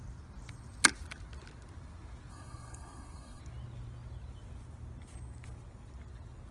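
A single sharp click about a second in, with a few much fainter clicks later, over a low steady rumble.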